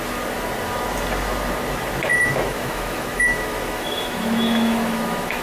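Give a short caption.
Sharp BP-20M22 copier's control-panel keys beeping as they are pressed in service mode: three short high beeps.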